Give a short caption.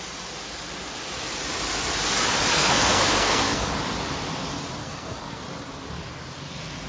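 Road traffic on wet tarmac.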